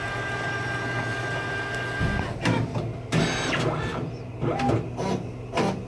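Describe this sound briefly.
Epson ColorWorks C7500G label printer at work feeding out printed Kraft paper labels.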